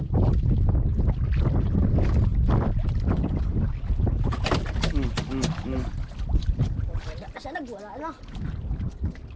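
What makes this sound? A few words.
wind noise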